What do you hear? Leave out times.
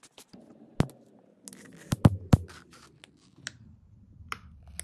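Small tools being handled over a cloth car headrest during an electrostatic flocking repair: scattered sharp clicks and light scratching.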